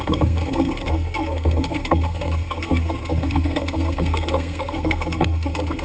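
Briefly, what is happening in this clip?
Fishing boat's engine running steadily, a low drone that flutters unevenly.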